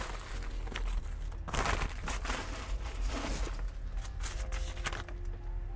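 Plastic mailer bag and tissue paper crinkling and rustling as a clothing parcel is pulled open and unwrapped by hand. The rustles come in repeated bursts and die down about five seconds in.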